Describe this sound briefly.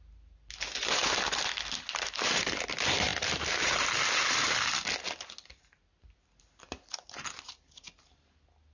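Thin plastic bags of slime crinkling and tearing in the hands as they are opened and squeezed out, in bursts.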